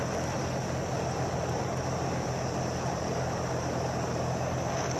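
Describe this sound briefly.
Road vehicle driving along a dirt forest road: steady engine hum mixed with tyre and road noise.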